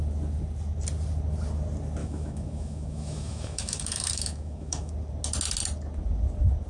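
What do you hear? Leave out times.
Ratchet wrench clicking in five short runs as a bolt is turned into an unthreaded engine-mounting hole, cutting its own thread. A steady low hum runs underneath.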